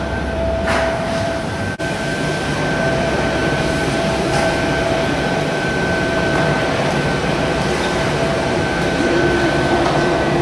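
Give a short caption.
Steady rushing indoor ambience with a constant hum tone, like ventilation or machinery noise in a large hall. It breaks off and changes abruptly a few times.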